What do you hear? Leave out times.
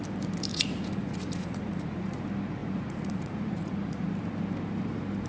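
Smartphone parts being handled during disassembly.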